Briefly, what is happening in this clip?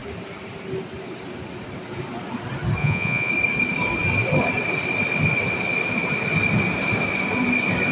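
Moskva-2019 metro train pulling out of the platform.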